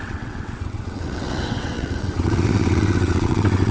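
Triumph Scrambler parallel-twin motorcycle engine idling low, then pulling away about two and a half seconds in, its note growing louder as it accelerates.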